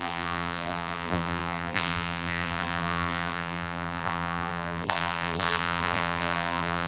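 Ice hockey play in an indoor rink: skates scraping the ice under steady spectator chatter, with about six sharp clacks of sticks and puck, the loudest a little past halfway.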